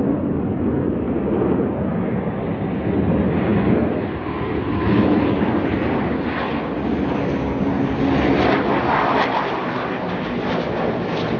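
F-15E Strike Eagle on landing approach with gear down: the steady, loud jet roar of its twin turbofan engines. The sound grows hissier and sharper in the second half as the jet comes closer.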